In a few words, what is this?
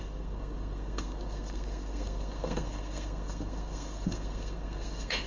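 metal clinks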